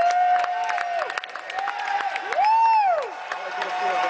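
Spectators in an arena hall cheering and clapping at the end of a jiu-jitsu bout. Two long shouts near the camera are the loudest sounds: one held near the start, and a second about two and a half seconds in that rises and falls in pitch.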